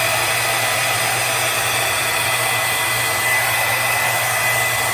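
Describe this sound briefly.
Small handheld hair dryer running steadily with a thin high whine, blowing wet poured acrylic paint across a canvas.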